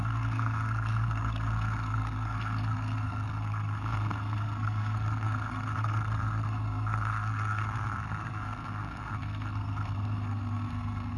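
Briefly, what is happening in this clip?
Car engine and road noise heard from inside the cabin while driving.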